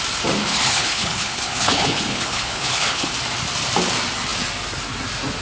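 Rustling hiss and a few soft knocks as a child climbs into an old car's cab right beside the microphone.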